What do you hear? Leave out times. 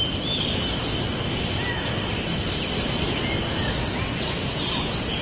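Outdoor ambience: a steady background hiss with birds chirping now and then.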